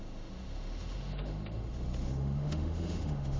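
Car engine and road noise heard from inside the cabin. About a second in, the engine note climbs a little as the car picks up speed, with a few faint clicks.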